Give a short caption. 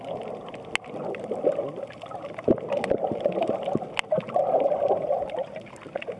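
Water moving around an underwater camera: a dull rushing and gurgling that swells and fades unevenly, with scattered faint clicks.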